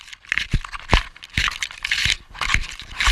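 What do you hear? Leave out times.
Leaves, twigs and grass brushing and crackling against a GoPro strapped to a running dog, with many sharp knocks and clatters from the camera housing as the dog moves.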